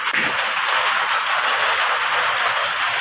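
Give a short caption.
Heavy rain falling steadily, a dense even hiss.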